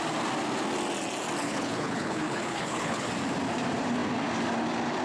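A field of Late Model stock cars racing in a tight pack, their V8 engines running together at full throttle in one loud, continuous drone. The engine pitch eases slowly downward as the cars go into the turn.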